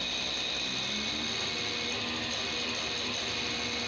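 Diesel injection pump test bench running steadily, its drive turning a rotary distributor-type injection pump during a delivery calibration run, with a constant hum and hiss.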